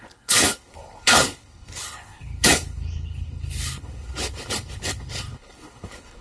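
A steel shovel blade driven into a pile of gravel and sand three times, each a sharp, short scrape, while the aggregate is turned for a concrete mix. A low rumble runs for about three seconds from the middle, with a few faint clicks near the end.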